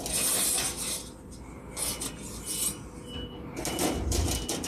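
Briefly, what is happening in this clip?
Perforated metal mesh document tray and steel rack frame being handled and pulled apart.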